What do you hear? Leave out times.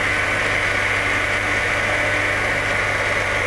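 Electric blender running steadily, puréeing a cooked green pea soup.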